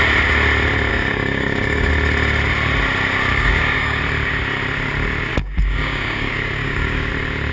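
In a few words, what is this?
motor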